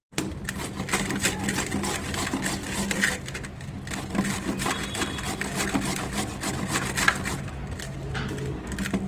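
Wood fire crackling in a brick stove: a dense, irregular run of small snaps and pops.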